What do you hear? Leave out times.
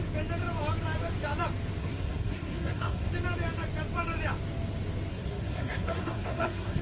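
Steady low rumble of a bus engine and running gear heard inside the passenger cabin, under a man's loud voice speaking in bursts throughout.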